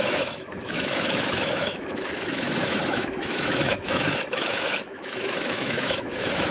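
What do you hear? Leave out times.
Turning gouge cutting a spinning wood-lathe blank glued up from firewood pieces: a loud rasping, scraping cut.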